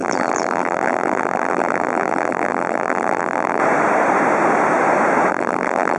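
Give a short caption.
Steady outdoor background hiss with no clear source, broken several times by short runs of high chirping from small birds or insects.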